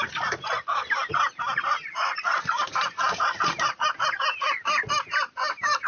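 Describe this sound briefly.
A large flock of chickens clucking and chirping, many short calls overlapping densely.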